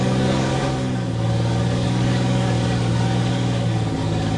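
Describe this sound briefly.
A Ram pickup's tuned, emissions-deleted Cummins turbodiesel inline-six under a half-throttle pull, heard from inside the cab. It accelerates hard through the gears.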